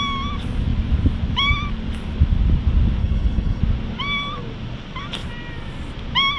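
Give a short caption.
A tabby stray cat meowing over and over while being petted.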